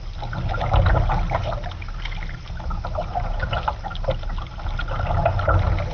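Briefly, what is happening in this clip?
Kayak paddling: the paddle blades dip and splash in recurring patches of water noise, with scattered knocks and clicks.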